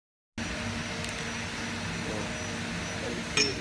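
A steady machine hum and room noise start about half a second in. Near the end, stainless-steel parts give a sharp metallic clink that rings briefly.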